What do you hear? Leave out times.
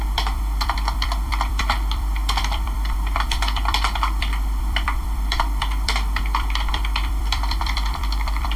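Computer keyboard being typed on: irregular runs of key clicks with short pauses, over a steady low hum.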